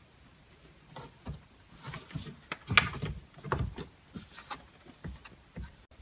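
Scattered light plastic clicks, taps and rustles of hands working a car's instrument gauge cluster and its wiring loose from the dashboard, loudest about three to four seconds in.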